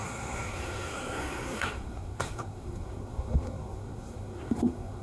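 Kiki New Gain NG-110 cordless hair clipper running with a steady motor buzz, cut off with a sharp click about one and a half seconds in as it is switched off. A few clicks and knocks follow as plastic guard combs are handled and the clipper is set down.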